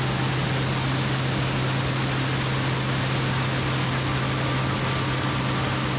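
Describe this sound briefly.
Case IH 1680 combine's diesel engine running steadily while harvesting corn, a constant low hum over a wash of machine noise.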